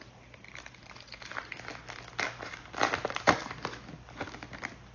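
Gloved hands crinkling and tearing open the wrapper of an NBA Hoops Premium Stock trading-card pack: an irregular run of crinkles and crackles, loudest about three seconds in.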